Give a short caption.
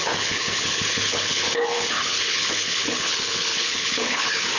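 Marinated chicken sizzling and frying in hot masala in an aluminium pressure cooker as it is spooned in and stirred: a steady frying hiss with occasional short clinks and scrapes of a steel spoon against the pot.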